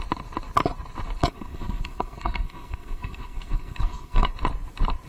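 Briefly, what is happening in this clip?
Loose chest-harness camera knocking and clicking in its mount as it is jostled on horseback, mixed with the dull steps of the barefoot horse.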